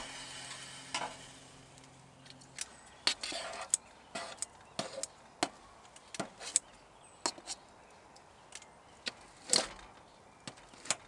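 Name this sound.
cookware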